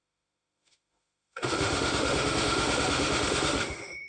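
PD-10 single-cylinder two-stroke starting (pony) engine of a Belarus MTZ-52 tractor, on choke, catches about one and a half seconds in, runs fast and steady for about two seconds, then cuts out suddenly.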